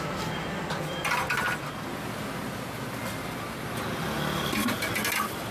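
Metal kitchen utensils clatter in two short bursts of clicks, about a second in and again near the end, over a steady low background hum at a crêpe griddle.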